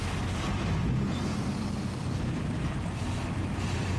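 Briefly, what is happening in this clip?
Pickup truck engine running with a steady low rumble while towing a loaded gooseneck trailer, with a few short hisses in between.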